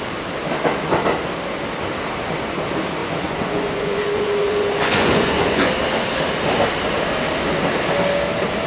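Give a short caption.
Kintetsu 1230 series train's Hitachi GTO-VVVF traction motors whining in a steadily rising pitch as the train accelerates, heard inside the passenger car. Wheels click over the rails under a running rumble.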